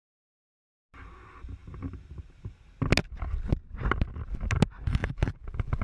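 A brief click, about a second of silence, then a crocodilian's jaws working on a small action camera: irregular hard knocks and clicks of teeth against the camera body over a rumbling, sloshing handling noise.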